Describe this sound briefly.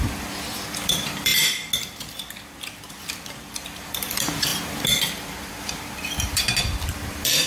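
Metal fork and spoon clinking and scraping against ceramic plates and bowls: a string of sharp clinks at uneven intervals.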